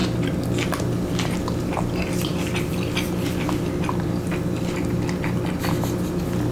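Close-up chewing of sushi: many small scattered mouth clicks and smacks as people eat salmon nigiri and shredded carrot, over a steady low hum.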